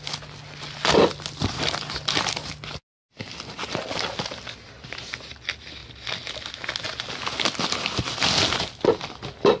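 Plastic bubble mailer crinkling and rustling as it is opened and a hand rummages inside, with one loud crackle about a second in and a short break in the sound about three seconds in. Two sharper knocks come near the end as the boxed watch is drawn out.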